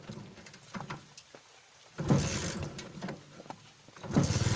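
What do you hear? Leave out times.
Kawasaki Barako's single-cylinder engine being started in four tries, each turning it over briefly before it dies away; the last try runs a little longer and steadier. It is slow to start because the bike has sat unused for about a week.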